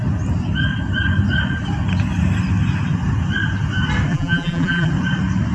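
A bird calling in short flat notes, about three a second: a run of three near the start and a run of six in the second half. A steady low rumble runs underneath.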